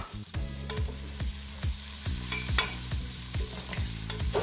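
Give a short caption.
Chopped onions frying and sizzling in hot oil with garlic and chillies in an aluminium pot, stirred with a wooden spatula that scrapes and knocks against the pot in frequent short clicks.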